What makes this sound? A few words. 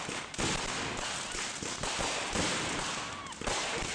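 fireworks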